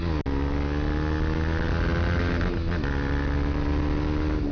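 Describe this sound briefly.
KTM Duke 200's single-cylinder engine running loud through an aftermarket Akrapovic full-system exhaust with the dB killer removed, ridden under acceleration.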